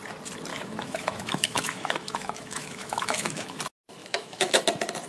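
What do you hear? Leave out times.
A golden retriever biting and chewing raw vegetables: irregular crisp crunches as it gnaws a green bell pepper.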